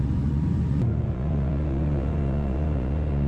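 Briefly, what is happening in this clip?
Tractor engine running steadily while powering a trailed straw-bedding blower.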